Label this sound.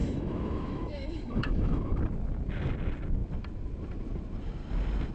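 wind noise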